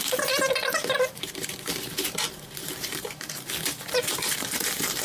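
Plastic wrap crinkling and packing tape and cardboard tearing as a shipping box is opened by hand, with many small crackles and rips.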